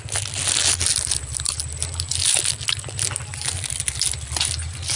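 Guava leaves and twigs rustling and crackling as they are handled, with a few sharp snaps.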